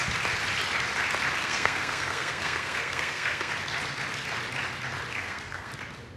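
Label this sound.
applause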